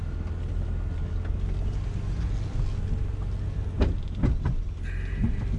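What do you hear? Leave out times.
Jeep Cherokee engine and drivetrain running steadily under the load of a towed log on a log arch, heard from inside the cab.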